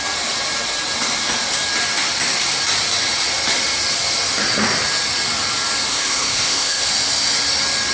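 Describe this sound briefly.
Handheld hot-air plastic welding gun running steadily, its fan blowing hot air with a constant hiss.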